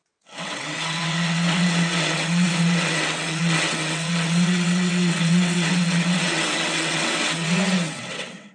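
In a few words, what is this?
rotary tool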